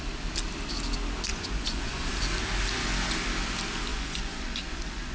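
Steady low rumble of road traffic, with a vehicle passing by around the middle, and a few light clicks scattered through it.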